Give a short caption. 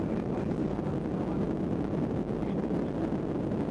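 Boeing 737 jet engines at takeoff power on the takeoff roll, heard inside the cabin as a steady, loud, deep rush with a rumble beneath. A few faint rattles come through late on.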